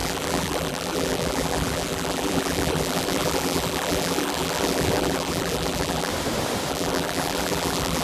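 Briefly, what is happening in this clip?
Small wind-driven waves breaking on a lake shore.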